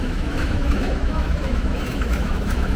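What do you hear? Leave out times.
Busy warehouse store ambience: indistinct chatter of shoppers over a steady low hum.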